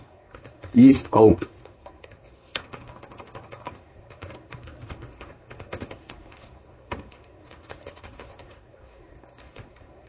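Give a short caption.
Typing on a computer keyboard: irregular bursts of keystrokes as code is entered, with a faint steady hum underneath.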